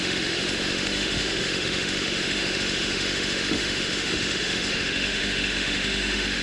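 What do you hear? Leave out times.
Two-stroke Stihl chainsaw in an Alaskan chainsaw mill running at full throttle, ripping a softwood log into boards. The steady engine note comes in several stretches whose pitch shifts slightly from one to the next.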